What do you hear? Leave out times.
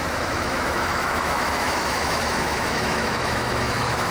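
Heritage diesel train running.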